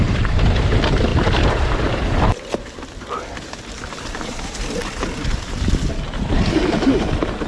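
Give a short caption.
Wind buffeting the microphone over the rumble of a mountain bike's tyres and frame on a dirt downhill trail.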